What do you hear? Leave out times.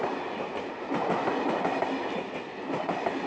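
Locomotive-hauled Intercités train of Corail coaches passing close by.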